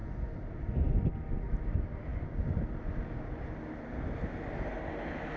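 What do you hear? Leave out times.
Wind buffeting the microphone, with a car driving past on the road.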